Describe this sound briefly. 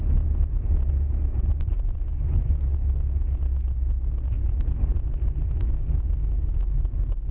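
Inside a moving car, engine and tyre noise picked up by a windshield-mounted dashcam: a loud, steady low rumble on a wet road.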